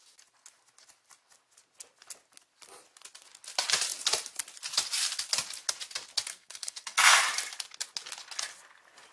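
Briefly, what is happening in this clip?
Several pet dogs moving about indoors with a person, with many small clicks and taps and short loud bursts of noise.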